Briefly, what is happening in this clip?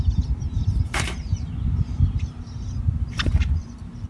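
An eastern bluebird coming onto a metal feeding tray.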